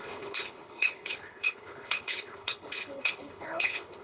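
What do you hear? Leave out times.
Metal ladle clinking and scraping against a plate as string beans are pushed off it into the cooking pot.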